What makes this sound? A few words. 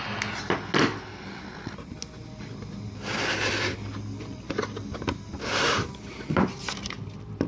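butane torch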